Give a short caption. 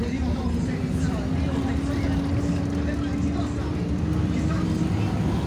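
City bus running from inside the cabin.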